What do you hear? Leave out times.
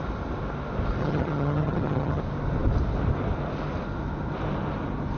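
A sailboat's engine running steadily under way in strong wind, with wind buffeting the microphone and water rushing along the hull.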